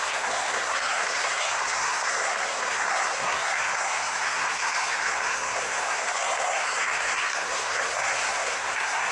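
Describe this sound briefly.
Shallow canyon creek trickling over stones, a faint, steady babble.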